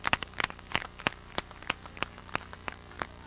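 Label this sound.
clapping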